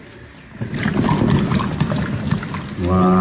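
Wet hands scrubbing and turning root tubers in a metal basin of water, with irregular soft splashing and knocking that starts about a second in and gets busier. A voice comes in near the end.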